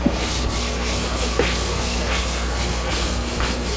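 A whiteboard eraser wiped back and forth across a whiteboard, a rubbing hiss rising and falling with each stroke, about two or three strokes a second.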